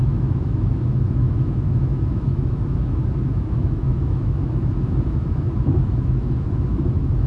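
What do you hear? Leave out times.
Cabin noise of a Citroën C3 with its 1.0 three-cylinder engine cruising at about 137 km/h on a wet highway: a steady low rumble of tyres, engine and wind.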